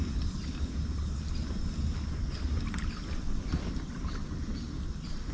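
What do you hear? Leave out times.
Shallow river water lapping and splashing in small irregular ticks, over a steady low rumble.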